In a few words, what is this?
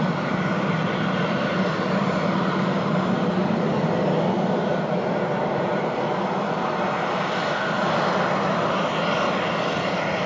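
jet engine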